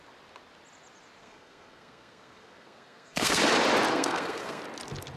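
A single 12-gauge shotgun shot, fired from a magazine-fed shotgun loaded with a Ball and Chain bolo shell (two musket balls joined by a braided cable), about three and a half seconds in. It is sharp and loud, and its echo fades over about two seconds.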